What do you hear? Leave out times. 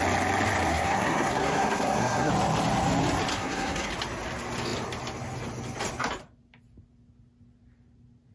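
Lionel Standard Gauge 390E toy steam locomotive running on tinplate track with a train of freight cars: the electric motor and gears whirring and the wheels clattering over the rails, with many fine clicks.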